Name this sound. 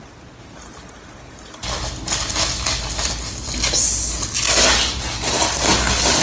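plastic bag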